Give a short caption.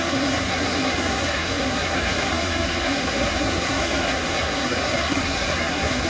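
Cheap Chinese diesel air heater running steadily, its blower fan humming as it pushes hot air through the ducting.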